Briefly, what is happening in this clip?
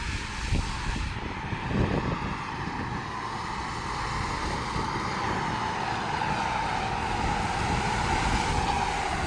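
Fendt 939 Vario tractor's six-cylinder diesel running under load while pulling a strip-till toolbar. It comes close and goes past.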